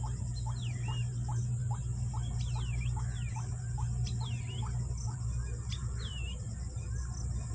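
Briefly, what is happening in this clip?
Outdoor night ambience: a steady high-pitched drone and a low steady hum under many short chirping calls.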